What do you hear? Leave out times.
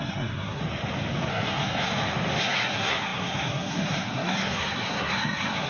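Boeing 737-800's CFM56-7B jet engines running loud as the airliner rolls down the runway after landing.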